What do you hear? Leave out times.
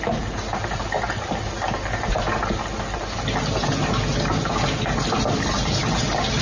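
Pork meatballs deep-frying in a pot of hot oil.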